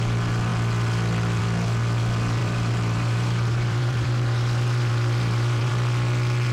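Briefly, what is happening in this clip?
Outboard motor of a small fishing boat running under way at a steady speed: a loud, steady low drone at one unchanging pitch.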